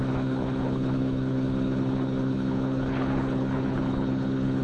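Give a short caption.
Dayun Flasher 200 motorcycle engine running under way at cruising speed, heard from the rider's seat.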